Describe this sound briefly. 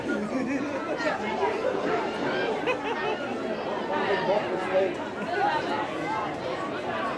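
Several voices talking over one another, with no words picked out: the chatter of sideline spectators at a rugby league game.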